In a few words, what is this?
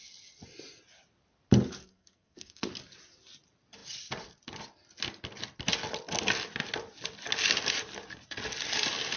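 stirring ice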